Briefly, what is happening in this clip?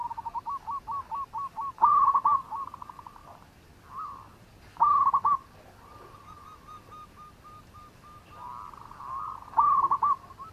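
Zebra dove (perkutut) singing.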